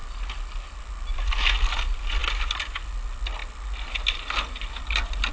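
Steady low wind rumble on the microphone, with irregular scraping and clicking as a rope is pulled in hand over hand and a model airplane brushes and knocks through bare branches.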